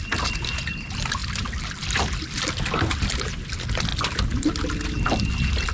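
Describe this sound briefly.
Small waves lapping and splashing against a bass boat's hull, with a steady low wind rumble on the microphone. A faint high whine comes and goes briefly a few times.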